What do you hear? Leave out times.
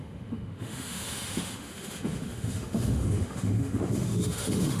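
Passenger train running along the track: wheels clattering over the rails with a steady rumble and rush of air, the noise swelling and easing several times.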